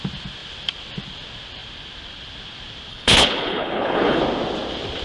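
A single gunshot from a hunting gun, a very loud bang followed by a rolling echo that dies away over about a second and a half. A sharp click comes near the end.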